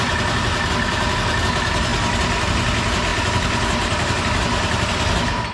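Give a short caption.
Starter cranking a 465-cubic-inch dirt late model race engine with the ignition switched off, spinning it over with compression.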